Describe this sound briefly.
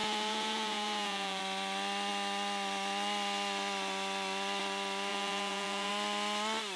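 STIHL MS 201 top-handle two-stroke chainsaw being started and run.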